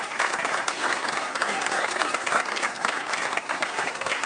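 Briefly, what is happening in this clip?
Audience applauding steadily, a roomful of hands clapping at the close of a speech.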